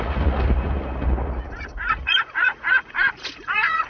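A low rumble dies away over the first two seconds. Then geese honk in a quick run of short calls, about four a second.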